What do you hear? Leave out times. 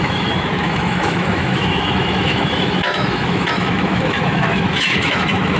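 Hi-rail work truck's engine running steadily with a low hum.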